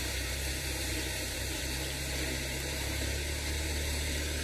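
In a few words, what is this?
outdoor ambience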